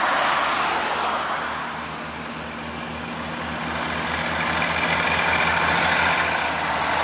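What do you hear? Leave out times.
Highway traffic passing close by: cars and heavy diesel trucks, with tyre and engine noise swelling and fading as each vehicle goes past.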